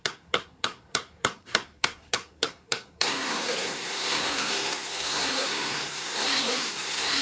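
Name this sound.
hammer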